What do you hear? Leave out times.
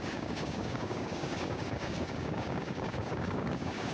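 Wind rushing over the microphone at the open door of a fast-moving passenger train, mixed with the steady running noise of its wheels on the rails.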